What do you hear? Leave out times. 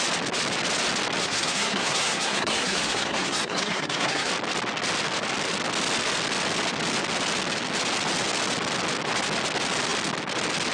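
Wind rushing hard over the microphone from a moving train's slipstream, over the train's running noise, with a steady roar full of crackling buffets.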